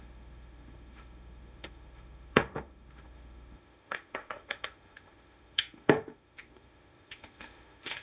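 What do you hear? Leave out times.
A metal straw stirring a thick green smoothie in a tall glass, clinking against the glass several times in quick succession.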